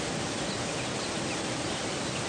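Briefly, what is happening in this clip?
Scattered faint bird chirps and short calls, among them a quick run of about six notes late on, over a steady background hiss.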